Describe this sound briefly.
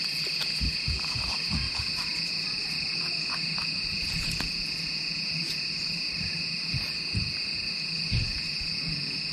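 A steady chorus of evening insects chirring in two high bands, with scattered soft low thumps and rustles close to the microphone from wild eastern cottontails nosing and bumping the camera as they feed.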